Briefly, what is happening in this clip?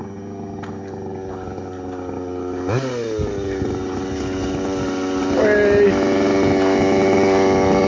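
Two-stroke gas engine of a 1/5-scale Losi DBXL RC buggy, revving up and down in quick repeated bursts as the throttle is worked.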